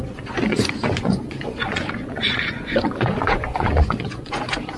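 Knocks, splashing and thumps against a small fishing boat's side as a mahi-mahi is gaffed and hauled aboard. A heavy low thump comes about four seconds in.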